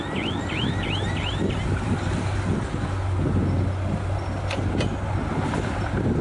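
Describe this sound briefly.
Heavy diesel dump truck engines running.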